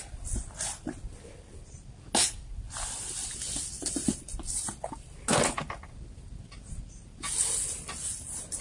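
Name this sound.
fruit bunches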